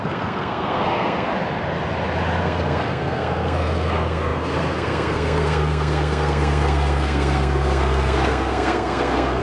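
Lockheed C-130 Hercules (TP 84) flying past, its four Allison T56 turboprop engines and propellers giving a steady low propeller drone. A higher whine slowly falls in pitch as it passes, and the sound grows louder in the second half.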